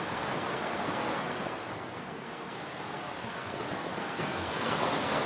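Ocean surf washing onto a sandy beach: a steady rush of waves that swells about a second in and again near the end.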